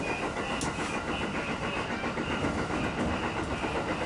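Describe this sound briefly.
A JR 701 series electric commuter train running, heard from inside the carriage: a steady rumble of wheels on rails and running gear.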